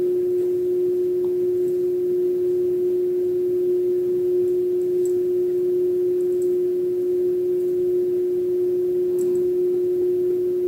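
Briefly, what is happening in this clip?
A steady hum held on one unchanging pitch.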